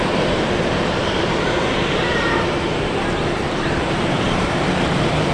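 Boeing 737-700 BBJ's CFM56-7 jet engines running at low taxi power: a steady rumble with a faint low hum in it. A few faint short chirps sound over it.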